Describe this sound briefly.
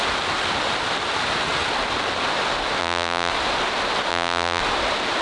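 Heavy rain pouring down in a loud, steady hiss.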